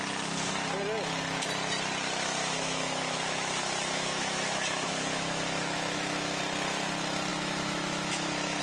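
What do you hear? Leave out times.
An engine running steadily at an unchanging speed, with faint indistinct voices now and then.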